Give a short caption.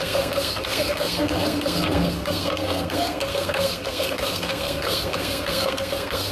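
Power hacksaw machine cutting through an iron round bar: the blade rasps steadily through the metal over the machine's constant running hum.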